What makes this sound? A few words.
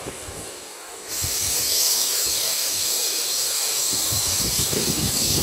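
ambient hiss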